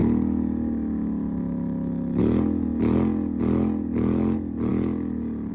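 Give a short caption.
ATV engine revving hard in deep mud.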